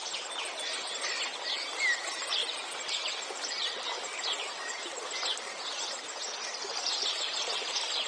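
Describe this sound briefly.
Songbirds chirping in quick bursts over a steady rushing hiss like flowing water.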